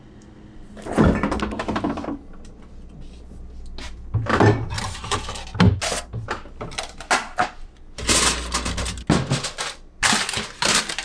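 Kitchen handling clatter: a string of knocks and clicks from containers and cookware being moved around a refrigerator and counter, with bursts of rustling late on.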